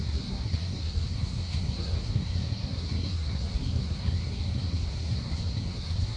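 Outdoor ambience: a steady high-pitched insect trill over a low rumble, with a few faint short chirps in the middle.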